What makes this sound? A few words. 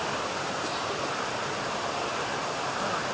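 hiss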